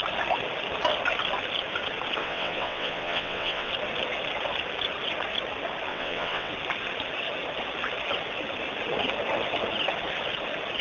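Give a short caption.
Steady night-time outdoor ambience: a dense chorus of rapid, high chirps over a continuous hiss.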